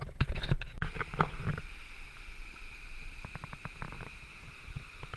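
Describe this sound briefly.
Steady rushing hiss of a small waterfall and stream.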